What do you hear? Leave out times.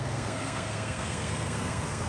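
Road traffic: cars and pickup trucks driving over the railroad crossing close by, engine noise and tyre rumble under a steady low hum.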